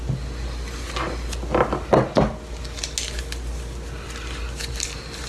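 Two sharp knocks about one and a half seconds in as the steel blade and the etching tool are set down on a plastic cutting mat, followed by a few light clicks and rustles of handling.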